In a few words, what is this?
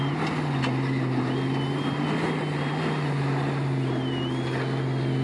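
truck engine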